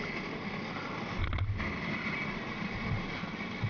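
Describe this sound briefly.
A carrilana, a gravity-powered downhill racing cart, rolling along asphalt, with a steady low rumble of its wheels on the road.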